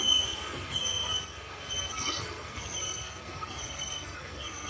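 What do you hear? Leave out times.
Insects keeping up several steady high-pitched whines.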